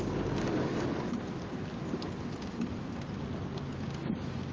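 Heavy rain falling on a car's roof and windshield, heard from inside the cabin, over a steady low engine idle. A short knock comes about every second and a half from the windshield wipers.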